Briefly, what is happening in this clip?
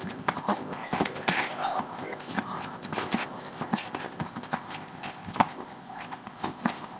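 Low-compression red tennis ball being struck by junior rackets and bouncing on a hard court: a string of irregular sharp knocks.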